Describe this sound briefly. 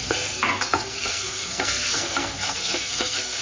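Minced pork sizzling in hot oil with fried shallots in a stainless steel pot, stir-fried until the meat firms up. Chopsticks stirring it knock and scrape against the pot's sides in irregular clicks over the steady sizzle.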